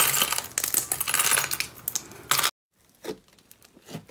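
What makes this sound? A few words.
slime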